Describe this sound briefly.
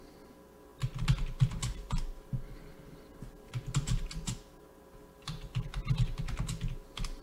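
Typing on a computer keyboard.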